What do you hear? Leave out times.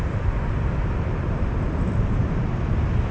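Wind buffeting the microphone on an exposed cliff top: a steady low rumble with no rhythm or breaks.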